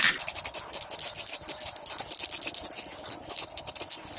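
Aerosol spray-paint can hissing: a short burst at the start, then one steady spray of about four seconds that cuts off near the end with a short knock.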